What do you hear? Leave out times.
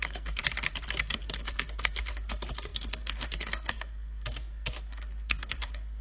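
Typing on a computer keyboard.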